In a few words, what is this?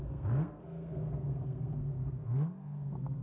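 car exhaust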